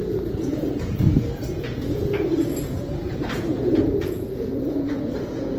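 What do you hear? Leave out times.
Fancy pigeons, Sherazi among them, cooing on and off, their low overlapping coos continuous.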